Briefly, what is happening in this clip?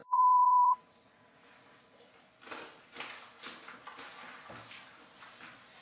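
Censor bleep.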